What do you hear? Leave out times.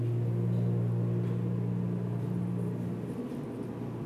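Elevator car riding.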